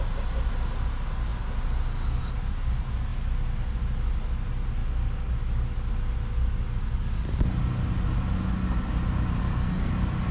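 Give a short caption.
An engine running steadily with a low, even rumble.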